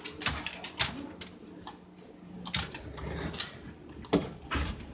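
Louvered wooden bifold closet doors being handled, with a few sharp clicks and knocks, the loudest about a second in and near the end, and faint soft sounds in between.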